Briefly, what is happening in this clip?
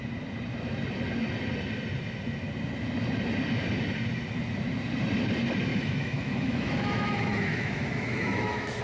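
Stadler KISS double-deck electric multiple unit pulling away along the platform. Its wheels rumble on the rails with thin high tones above, growing louder as the cars pass.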